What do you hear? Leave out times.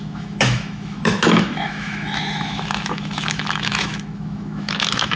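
Plastic vacuum-seal bag crinkling and rustling as it is cut open with scissors and pulled apart by hand.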